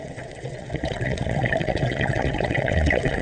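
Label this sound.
water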